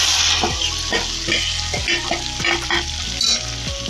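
Mashed boiled potatoes sizzling in hot mustard oil in a steel kadhai, the hiss dying down about half a second in. Then a steel ladle scrapes and knocks against the pan roughly every half second as the potatoes are stirred and fried.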